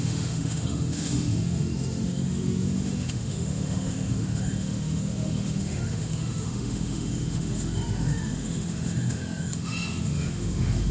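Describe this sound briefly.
Outdoor garden ambience.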